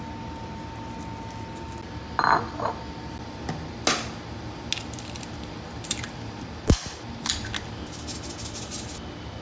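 Eggs being cracked against the rim of a ceramic bowl: a series of sharp knocks, the loudest about six and a half seconds in, then a brief soft hiss as the shell is pulled apart and the egg drops in.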